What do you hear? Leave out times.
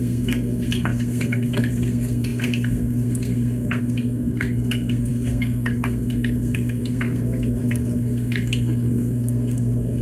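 Fritter batter frying in hot oil in a pan: scattered pops and crackles of the oil over a steady low hum.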